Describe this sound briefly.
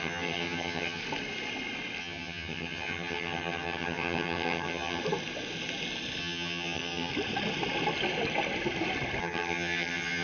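Underwater sound through a camera housing: a scuba diver's regulator breathing and bubbling exhalations swell and fade in slow waves.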